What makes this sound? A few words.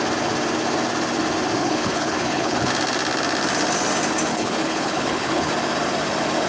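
CNC lathe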